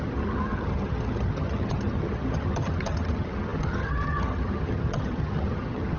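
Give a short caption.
Typing on a computer keyboard: scattered, irregular key clicks, a few of them sharper and louder than the rest.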